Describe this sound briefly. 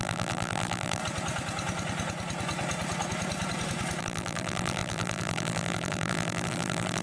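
Two-wheel hand tractor's single-cylinder diesel engine running steadily under load as its cage wheels till a flooded rice paddy.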